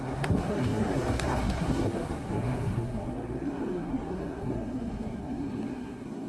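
Outboard motor of a 4.5 m Hannibal speedboat running at full speed as the boat passes close by, its pitch dipping briefly midway, then fading as the boat pulls away.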